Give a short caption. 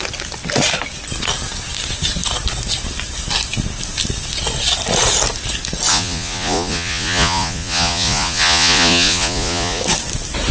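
Knife blade scraping and tapping on a flat cooking stone as pieces of fish are pushed and turned, with faint sizzling and scattered crackles from the fire beneath.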